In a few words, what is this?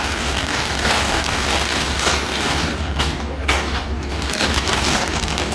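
plastic bag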